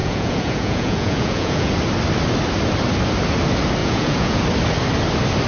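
Steady rushing of a waterfall and the white-water rapids below it, the mountain stream running high.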